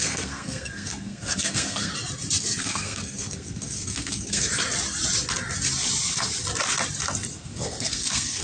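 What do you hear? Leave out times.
Hands crumbling lumps of gritty red dirt into a tub of muddy water: sloshing and swishing in the water, with scattered gritty crackles as the lumps break apart.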